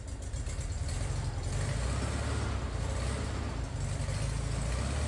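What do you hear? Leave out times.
Freshly rebuilt air-cooled VW Beetle flat-four engine running steadily in the car, with the rear wheels off. It is being loaded through the foot brake to bed in the new piston rings during its first run.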